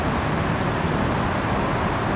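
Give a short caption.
Steady street traffic noise from passing cars.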